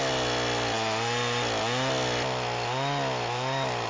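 Petrol chainsaw running at full throttle and cutting down through a log, its pitch dipping and recovering again and again as the chain bites into the wood. A wedge driven into the kerf keeps the bar from pinching, so the saw cuts right through without jamming.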